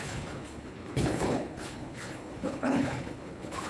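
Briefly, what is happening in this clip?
Boxing gloves smacking against gloves, arms and padded headgear during sparring: irregular sharp thuds, sometimes two or three in quick succession, with pauses between the exchanges.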